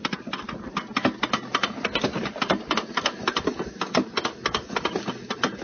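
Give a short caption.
Alpine coaster sled running on its metal rail track: rapid, irregular clicking and rattling over a steady low hum.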